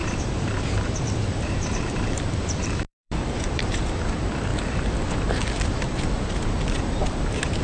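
Shiba Inu puppy gnawing and nibbling a raw bitter melon (goya): small crunching clicks, coming thick from about halfway through. A split-second silent gap about three seconds in.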